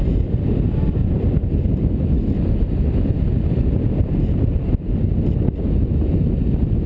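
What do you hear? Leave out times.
Steady wind rush on a vehicle-mounted camera's microphone, with the running and road noise of a vehicle cruising along a winding road.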